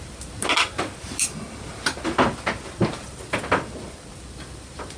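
Light, irregular clicks and taps of a paintbrush against a ceramic palette while mixing paint, about ten in a few seconds, the sharpest about one and a half seconds in.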